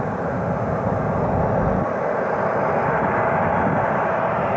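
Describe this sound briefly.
Boeing 747-8F freighter's four GEnx turbofan engines on landing approach. The jet noise grows steadily louder as the aircraft comes in low.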